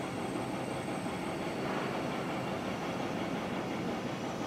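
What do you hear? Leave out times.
Steady background noise: a continuous low hum with hiss, unchanging throughout.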